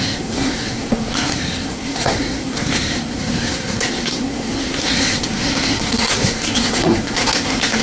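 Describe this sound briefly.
Foil-wrapped Topps Chrome trading card packs crinkling and clicking as they are picked up, shuffled and stacked on a table, in irregular quick rustles and taps. A steady low hum runs underneath.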